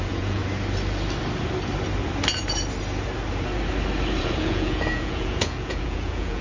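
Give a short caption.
Steady low rumble of a running vehicle engine, with a few sharp metal clinks of hand tools on a truck wheel hub.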